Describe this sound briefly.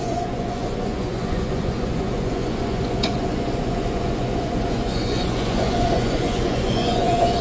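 Tradesman Edge Apex sharpening machine running, with a knife edge worked wet against its 1000-grit resin-bond diamond wheel.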